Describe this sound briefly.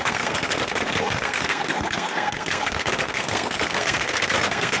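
Firecrackers bursting in a rapid, unbroken crackle, the bangs packed too close together to count.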